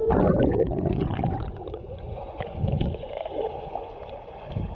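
Muffled underwater sound from a waterproof camera held below the surface of shallow water: sloshing and gurgling water with a few low thuds from the stirring, loudest in the first second.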